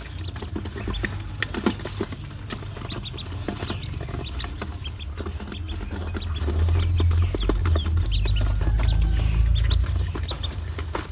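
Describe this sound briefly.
Ducklings peeping in short, high chirps while their bills peck feed off the floor of an aluminium basin, making many small clicks.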